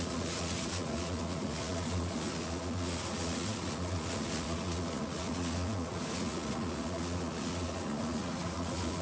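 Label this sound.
machine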